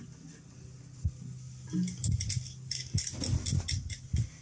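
Several dull knocks and light clicks of a flexible water supply hose and its fitting being handled and pushed onto the threaded inlet of a toilet cistern's ballcock, over a steady low hum.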